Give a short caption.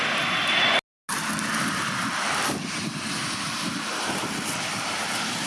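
Airliner engines running, mixed with wind buffeting the microphone and the hiss of heavy rain, as a steady loud noise.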